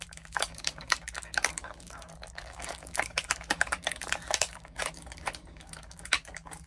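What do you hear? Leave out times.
Clear plastic toy packaging handled and picked apart by hand: quick, irregular crinkling and small plastic clicks.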